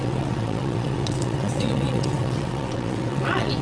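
A steady low hum with a few faint small clicks over it, and a voice starting to speak near the end.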